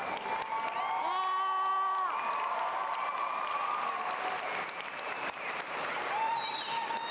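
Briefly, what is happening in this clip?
Audience cheering and applauding, with many high-pitched shouts and screams over the clapping.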